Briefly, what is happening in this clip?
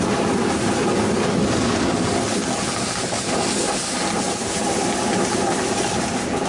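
Skiing down the snow of an indoor ski slope: a continuous scraping hiss of sliding over snow that swells and eases, with rumble from the moving camera.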